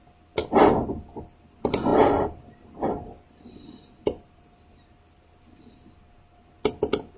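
Scattered sharp clicks and a few softer rubbing noises from working a computer mouse, with a quick cluster of clicks near the end.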